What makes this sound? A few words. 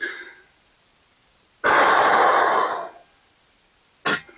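sigh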